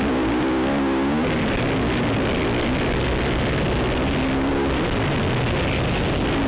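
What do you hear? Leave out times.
Motocross bike engine heard from an on-board microphone, its pitch rising and falling over and over as the rider opens and closes the throttle and shifts through corners and straights, with rushing wind. The recording is overloaded and distorted throughout.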